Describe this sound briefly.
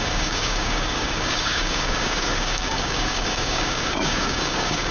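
Skewered wild boar meat sizzling over hot charcoal.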